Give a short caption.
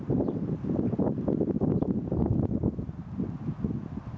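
Outdoor ambience of steady distant road traffic, with irregular rustling steps through grass in several spells and short high bird chirps now and then.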